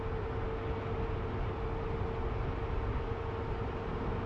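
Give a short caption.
Vehicle driving along a road: steady engine and road noise with a steady whine.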